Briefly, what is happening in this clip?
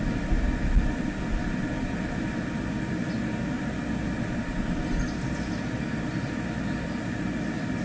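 Steady mechanical drone, like an engine or machine running, with faint short high chirps now and then.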